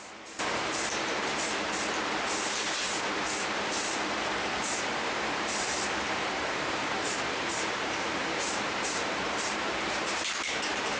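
Rust-Oleum aerosol spray paint can hissing steadily as paint is sprayed, starting about half a second in, with short spurts of sharper hiss on top. A brief louder sound about ten and a half seconds in.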